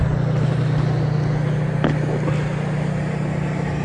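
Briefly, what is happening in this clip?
Boat outboard motor running steadily as a constant low hum.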